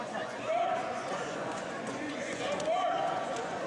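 People shouting in a gymnasium: two long drawn-out yells, about a second in and again about three seconds in, over a steady hum of background voices.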